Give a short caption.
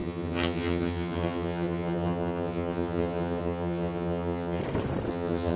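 Steady rumbling wind and travel noise on the microphone of a camera moving quickly along a road.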